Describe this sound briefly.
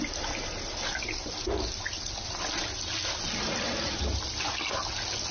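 Lime whitewash (hydrated lime, salt and water) being stirred in a bucket with a flat wooden stick: faint sloshing and small liquid splashes throughout, with a few soft thumps.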